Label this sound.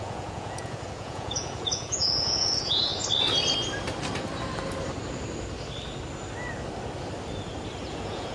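bird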